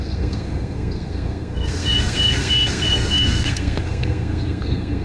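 Low, steady rumble of a car heard from inside its cabin while it sits at a stop and then starts to roll. About one and a half seconds in, a hiss and a high, broken beeping tone rise over it for a couple of seconds, with a sharp click near the end of the beeping.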